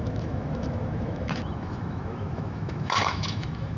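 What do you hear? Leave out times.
Fastpitch softball bat hitting pitched softballs in batting practice.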